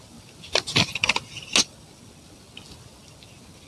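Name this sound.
fish splash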